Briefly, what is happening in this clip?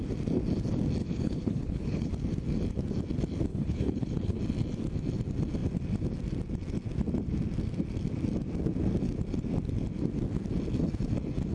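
Heavy wind rush and buffeting on a helmet-mounted GoPro on a motorcycle at road speed, a steady loud rumble that covers most other sound.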